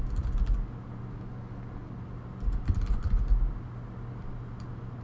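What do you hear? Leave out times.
Computer keyboard typing in four short bursts of rapid key clicks, each with dull thuds, over a low steady hum.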